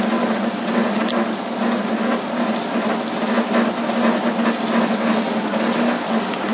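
Home-built CoreXY 3D printer printing: its stepper motors give a steady, wavering mechanical hum as the print head moves, with a brief sharp click about one and a half seconds in.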